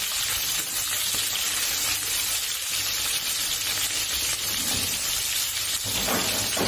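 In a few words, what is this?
frying food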